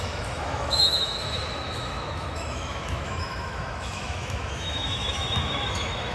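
Basketball game in a gym: the ball bouncing on the hardwood floor a few times, with sneakers squeaking in two short high squeals over a steady hum of the hall.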